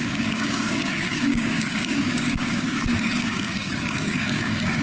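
Audience applauding and crowd noise in a large hall, with a few dull low thumps about one and a half, two and a half and three seconds in.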